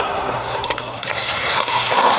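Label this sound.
ice skates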